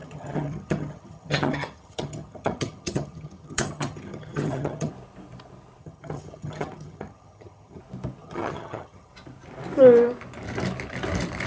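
K'nex plastic pieces clicking and snapping as they are pushed onto the rods and connectors of a model ride, in a run of sharp, irregular clicks. Near the end the plastic gears and arms clatter as the built ride is spun by hand.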